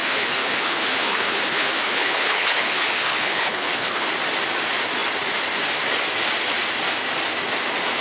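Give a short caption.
Freight train hopper cars rolling past: a steady noise of steel wheels on rail.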